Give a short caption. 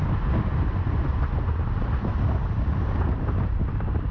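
Vehicle driving at speed: a steady, loud rumble of wind and road noise on an on-board camera.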